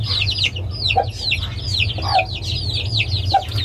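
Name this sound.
chicks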